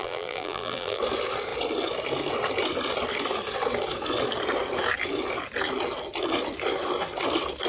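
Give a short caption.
Cow being milked by hand.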